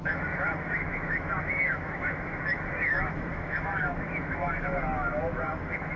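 Another station's voice coming through the mobile HF radio's speaker as single-sideband audio, narrow and thin with everything above the upper midrange cut off. The truck's steady road and engine rumble runs underneath.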